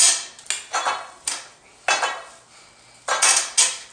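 Barbell clanking as it is pressed up and down on a weight bench: the loaded plates knock and rattle against the bar, giving repeated sharp metallic clinks with a short ring, in clusters with each rep.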